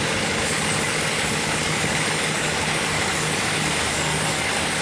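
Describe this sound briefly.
Band sawmill running, its blade ripping lengthwise through a teak log: a steady machine noise with an engine hum underneath.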